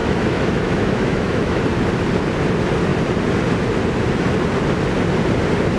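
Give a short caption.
Water pouring over a broad, low waterfall: a loud, steady, unbroken rush of falling water.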